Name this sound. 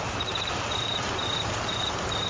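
rain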